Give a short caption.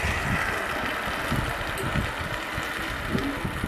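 Ground white mustard and green chilli paste hitting hot oil in a non-stick kadai and sizzling hard, after a couple of light knocks.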